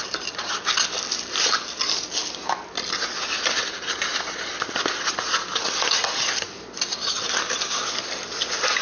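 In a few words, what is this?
cardboard box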